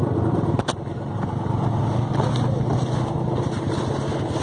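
KTM Duke's single-cylinder engine idling steadily, with a sharp click a little under a second in.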